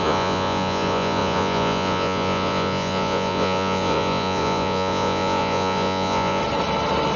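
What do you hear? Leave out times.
High-speed 1250 mm cast stretch-film production line running.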